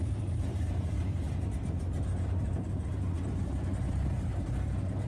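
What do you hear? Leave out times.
Classic American muscle cars running at low speed as they drive slowly past.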